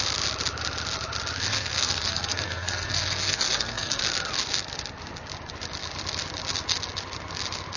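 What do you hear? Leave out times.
Motorcycle engine running while riding a gravel dirt road, with steady tyre-on-gravel noise and many small rattles and clicks.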